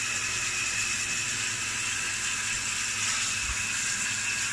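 Water running and splashing over a silk screen as it is rinsed clean of water-based ink, a steady hiss.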